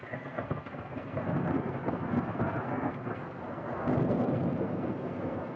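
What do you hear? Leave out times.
Thunderstorm.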